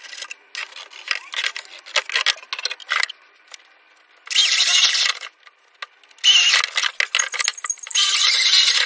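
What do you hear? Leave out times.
Hand work on materials at a workbench.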